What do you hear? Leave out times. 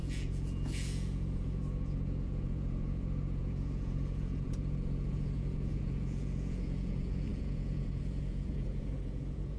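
Diesel semi-truck engine running steadily as the truck drives slowly.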